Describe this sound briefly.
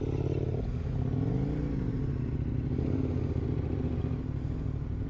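Adventure motorcycle engine running on a steep rocky trail climb, its revs rising and falling several times.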